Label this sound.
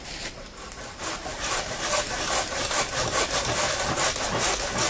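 hand saw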